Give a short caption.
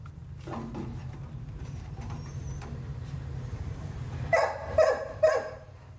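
A dog barking.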